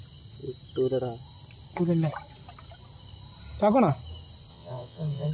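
Steady high chirring of night insects, crickets, over short bursts of people's voices about a second in, two seconds in, four seconds in (the loudest) and near the end.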